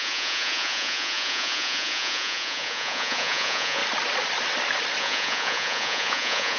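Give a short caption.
Steady rushing of running water, its character shifting a few times.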